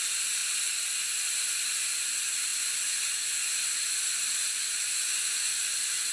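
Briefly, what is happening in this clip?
Dental saliva ejector running in the patient's mouth: a steady high-pitched suction hiss.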